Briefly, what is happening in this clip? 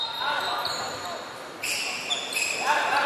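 A basketball bouncing on a hardwood court, with scattered impacts, in a large indoor sports hall.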